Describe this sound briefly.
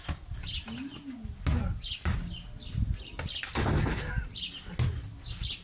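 A basketball being dribbled, bouncing on the ground in a series of irregularly spaced thuds, with birds chirping in the background.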